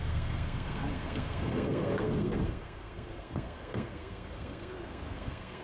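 A Hyundai Starex van's door shutting with a loud thump about two seconds in, after which the background rumble drops. About a second later come two sharp clicks like a door latch being worked. Voices murmur faintly in the background.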